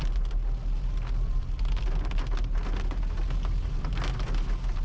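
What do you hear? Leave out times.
Inside a car driving on a wet road in heavy rain: a steady low engine and road rumble, with raindrops ticking irregularly on the windscreen and body.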